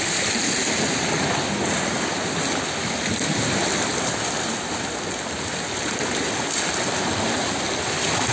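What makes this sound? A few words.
sea waves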